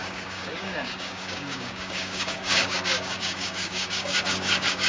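Hand sanding a filled patch on a car's steel sill with sandpaper: a dry scraping that becomes rapid back-and-forth strokes, about seven a second, louder from about halfway in.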